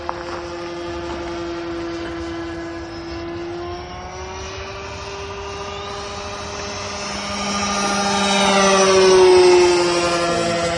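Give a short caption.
Radio-controlled scale model Mitsubishi J2M3 Raiden in flight, its motor and propeller droning steadily at one pitch.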